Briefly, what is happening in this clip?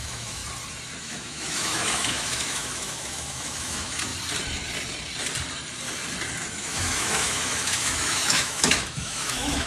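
TYCO HO-scale slot cars lapping the plastic track: a steady whirring rattle of small electric motors and pickups in the slot.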